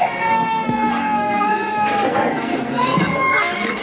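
Young children's voices in a busy play area, with one high-pitched voice held steady for about two seconds near the start and a shorter rising one near the end.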